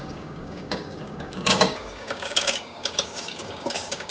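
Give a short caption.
Screwdriver working the two screws out of the plastic bottom plate of a DF64 II coffee grinder: a few scattered clicks.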